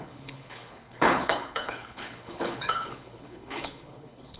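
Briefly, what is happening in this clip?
Eating utensils clinking and tapping against dishes and bowls during a meal, as a string of irregular clicks and knocks, a few with a short ringing tone.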